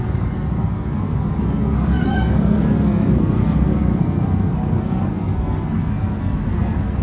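Electric hair clipper running steadily as it cuts a fade at the nape, over a steady rumble of street traffic. About two seconds in, a short high-pitched cry sounds briefly.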